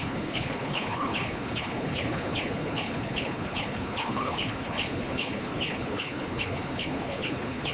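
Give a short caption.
A bird calling.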